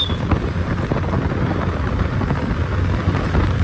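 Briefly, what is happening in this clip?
Wind buffeting the microphone on a moving scooter, a steady heavy rumble.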